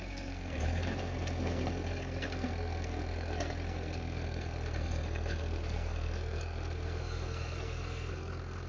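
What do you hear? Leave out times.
Diesel engine of heavy earthmoving equipment running continuously, swelling several times under load, with a few sharp knocks.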